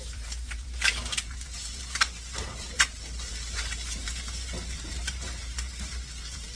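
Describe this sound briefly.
Eggs frying in oil on a nonstick griddle, a steady sizzle.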